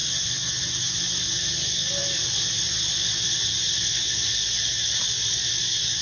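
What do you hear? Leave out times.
Steady, unbroken chorus of insects buzzing.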